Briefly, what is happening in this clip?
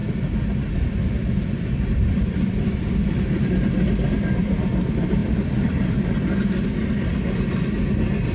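An empty coal train's open-top gondola cars rolling past on the track: a steady rumble of steel wheels on rail.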